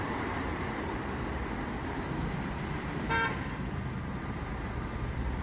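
Steady street traffic noise, with a vehicle horn giving one short toot about three and a half seconds in.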